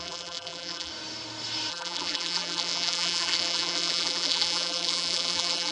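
Jet engines of a Boeing 747-400 on its landing roll: a rushing roar with a steady whine running through it, growing louder about one and a half seconds in.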